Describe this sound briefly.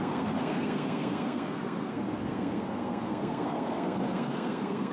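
City street traffic.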